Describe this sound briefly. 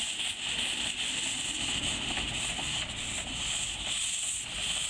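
Narrow-gauge steam tank locomotive hissing steam from its open cylinder drain cocks as it moves off slowly, a loud, steady hiss with uneven low thumps underneath.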